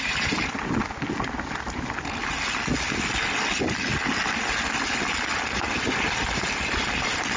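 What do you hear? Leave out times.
Bike ridden over a rough trail: steady rushing wind and tyre noise with frequent knocks and rattles from the bumps.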